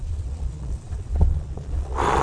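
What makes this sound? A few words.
sigh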